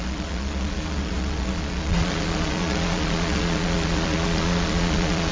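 Steady electrical mains hum with a light hiss, with one faint click about two seconds in.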